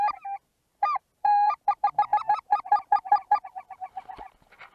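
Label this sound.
goose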